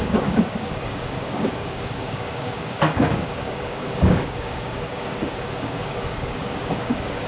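Cardboard boxes being handled and set down: scattered knocks and thumps, the loudest about four seconds in, over a steady background noise.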